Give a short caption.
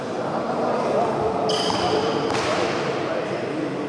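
Echoing gymnasium ambience: indistinct voices of players talking across the hall, with occasional thuds of basketballs bouncing on the hardwood court.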